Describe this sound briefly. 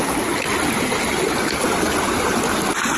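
Shallow river running fast over stones: a steady rush of water, with a few short sharp clicks in it.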